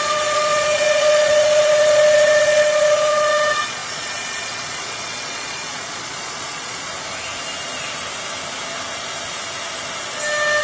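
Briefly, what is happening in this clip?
Four-spindle CNC router running.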